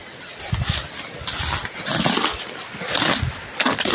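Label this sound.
footsteps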